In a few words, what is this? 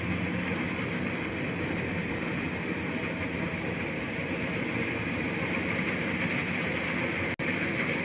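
combine harvester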